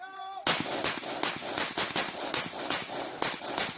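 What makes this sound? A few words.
gunfire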